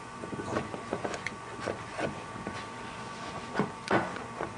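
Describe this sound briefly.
Irregular metal clicks and clinks of a wrench working a quick-connect coupler on an air-hose end.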